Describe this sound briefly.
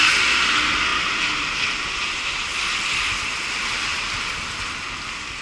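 Wet-street traffic ambience.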